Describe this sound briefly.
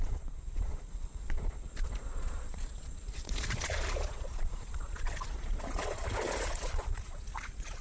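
Water splashing and sloshing at the river's edge as a hooked fish is pulled in by hand to the bank.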